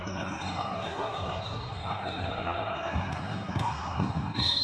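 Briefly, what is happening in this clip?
Basketball bouncing on a hardwood gym floor during play, with players' voices calling out and echoing around the hall.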